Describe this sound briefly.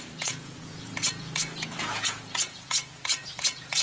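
Hacksaw cutting through a blue PVC pipe.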